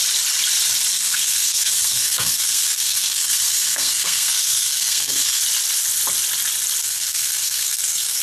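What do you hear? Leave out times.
Flour-coated fish deep-frying in a stainless steel saucepan of hot oil: a dense, steady sizzle.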